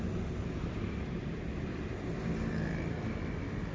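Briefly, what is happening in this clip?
Road traffic passing on a city street.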